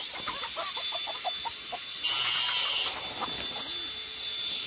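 Hens clucking in a quick run of short calls, then a loud rush of noise lasting under a second about two and a half seconds in, with a faint steady high whine underneath.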